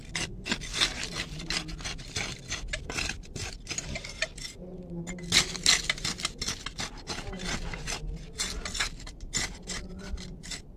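Close rubbing and rustling noise: a dense, irregular run of crackles, as of leaves or handling against the microphone.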